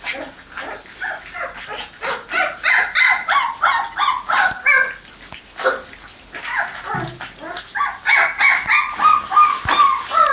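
Puppies whining and squeaking in two runs of quick, short high calls, with a falling whine near the end, as they jostle to eat from steel bowls. Small clicks and slurps of eating come between the calls.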